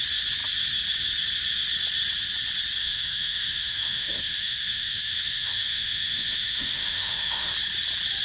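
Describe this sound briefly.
A steady, high-pitched chorus of forest insects droning without a break, with faint short calls scattered through it.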